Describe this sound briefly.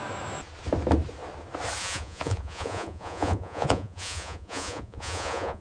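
Hands rubbing and pressing felt pads onto a truck's sheet-metal roof.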